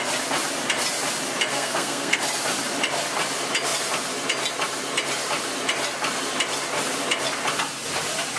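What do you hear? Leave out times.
Automatic wire mesh welding machine running, its row of resistance welding heads spot-welding the cross wires.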